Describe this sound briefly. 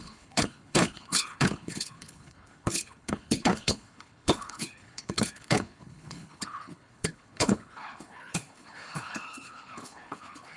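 A cleaver chopping tiny sea snails on a thick wooden chopping block, giving a string of sharp, irregular knocks of uneven loudness.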